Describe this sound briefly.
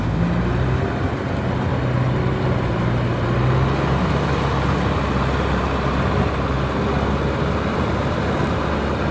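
Kubota tractor's diesel engine running steadily under load while its rear rotary tiller churns through flooded rice-paddy mud, with water splashing.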